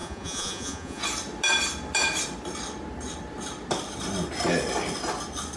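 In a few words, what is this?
stirring bowl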